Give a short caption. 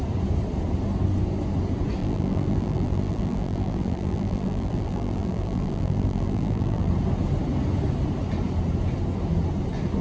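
Steady low rumble of heavy demolition machinery, muffled by window glass, with no distinct impacts.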